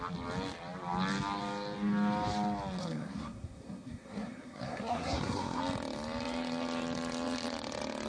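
Engine of a Hangar 9 Extra 300 radio-control aerobatic plane running in flight overhead. The tone falls away about two and a half seconds in and dips for a moment, then holds steady for a few seconds near the end.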